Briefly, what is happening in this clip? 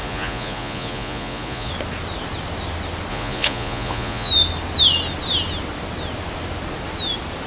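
A songbird singing in short bouts of quick, downward-sweeping whistled notes, three main phrases with pauses between, over a faint low steady hum.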